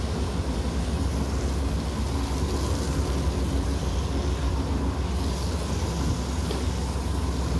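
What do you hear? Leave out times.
Water splashing and rushing as a hose jet floods the soapy floor and a push brush works the wet carpet, over a steady low machine hum.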